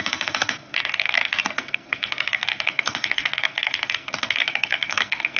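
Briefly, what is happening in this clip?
Fast typing on an INFIVERSE INFI75 mechanical keyboard.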